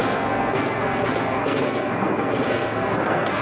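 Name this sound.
paintball gun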